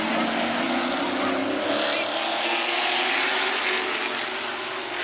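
A field of Super Late Model stock cars with V8 engines racing past in a pack, their engine notes overlapping and sliding up and down in pitch as the cars go by.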